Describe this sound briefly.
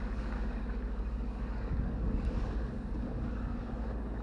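Jet ski engine running slowly with wind on the microphone and water noise.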